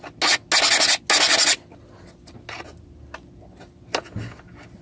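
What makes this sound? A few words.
file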